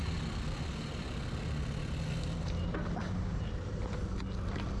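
Steady low rumble of road traffic, heard while riding along a road, with a faint engine hum and a few short clicks.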